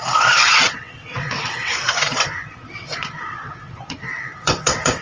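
Metal ladle scraping across the bottom of a shallow metal pan of hot milk in two stretches of stirring, then a quick run of about five sharp clinks of the ladle on the pan near the end. The milk is being stirred constantly so it does not catch on the pan while it reduces.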